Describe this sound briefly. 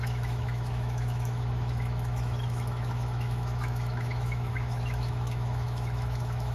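Aquarium water trickling and bubbling with a steady low hum underneath: an air-driven sponge filter running in the tank.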